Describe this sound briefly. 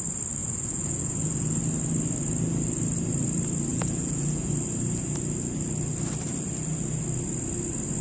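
Cricket chirping in one continuous high-pitched trill, steady, with a few momentary breaks.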